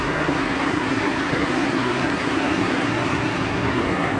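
A column of farm tractors driving past, their engines running with a steady hum over the noise of the convoy.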